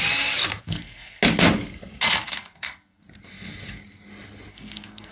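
Cordless drill-driver driving a screw into an aluminium screen-frame profile: the motor whine cuts off about half a second in, followed by several sharp clicks and knocks.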